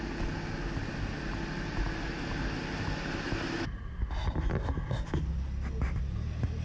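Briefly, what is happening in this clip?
A string of short clips: the low, steady rumble of a truck towing a loaded gooseneck flatbed trailer, broken by a stretch of scattered clicks and knocks and by a run of about six short, evenly spaced high beeps. The towing rumble returns and holds through the last part.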